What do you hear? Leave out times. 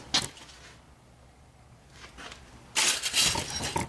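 Handling noise: a couple of sharp metallic clinks.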